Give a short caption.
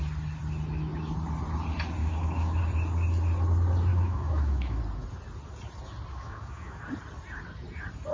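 Dusk riverside ambience: crickets chirring in a steady, high, pulsing band, with scattered bird calls.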